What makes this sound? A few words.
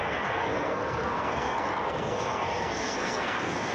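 jet aircraft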